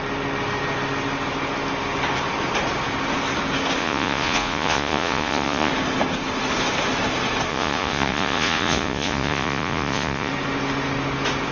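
Rear-loader garbage truck's engine running steadily at the curb, its hum shifting slightly a few times. Irregular knocks and clatter sound over it as trash bins are tipped and banged into the rear hopper, with a louder knock near the end.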